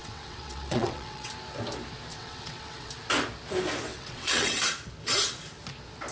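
Handling noises: a run of short knocks and rustles over a steady low machine hum, loudest in a cluster about three and a half to five and a half seconds in.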